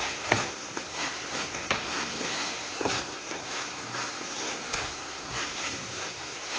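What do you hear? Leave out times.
Diced chicken and bell peppers sizzling in a stainless steel pan, stirred with a wooden spatula that scrapes and knocks against the pan at irregular moments.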